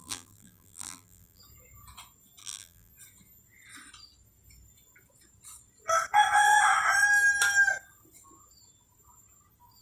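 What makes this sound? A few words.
rooster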